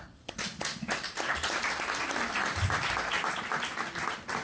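Audience applauding, with dense clapping that starts at once and thins out near the end.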